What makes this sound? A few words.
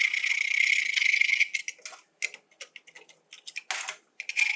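metal file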